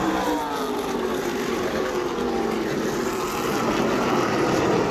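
NASCAR Truck Series race trucks' V8 engines running at racing speed, several at once, their pitch sliding down as they go past.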